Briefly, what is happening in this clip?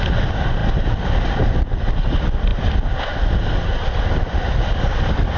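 Steady wind buffeting the microphone of a handlebar-mounted camera on a bicycle riding over snowy shoreline ground, with the rumble of the ride and occasional knocks from the bike.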